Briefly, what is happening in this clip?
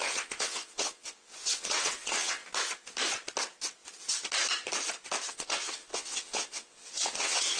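A deck of tarot cards being shuffled by hand.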